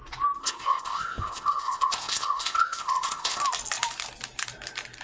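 A person whistling a short wavering tune that stops about four seconds in, over a rapid run of clicks from typing on a keyboard.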